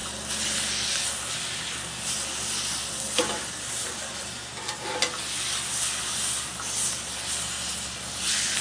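T-bone steak's fat edge sizzling hard against a hot ridged cast iron griddle pan as it is charred, held on its side with metal tongs. Two sharp clicks of the tongs on the pan, about 3.5 and 5.5 seconds in.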